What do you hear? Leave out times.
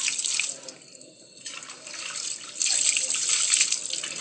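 Water poured from a plastic cup over a dog's coat, splashing in two bouts.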